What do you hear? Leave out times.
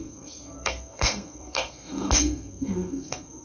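Homemade pop-it fidget toy.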